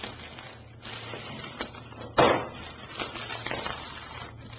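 Clear plastic shrink-wrap being torn and crinkled off a cardboard product box, a run of crackles with one loud sudden rip about two and a half seconds in, over a faint steady low hum.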